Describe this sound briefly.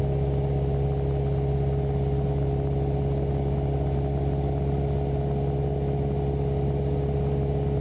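Cessna 172R's four-cylinder Lycoming engine and propeller running steadily in flight, heard inside the cockpit as a loud, even drone that holds one pitch.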